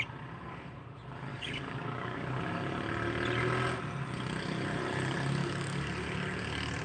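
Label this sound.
budgerigar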